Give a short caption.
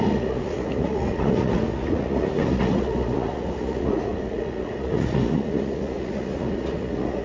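Electric commuter train heard from inside the carriage while running: a steady rumble of wheels on rail, with repeated clickety-clack over the rail joints.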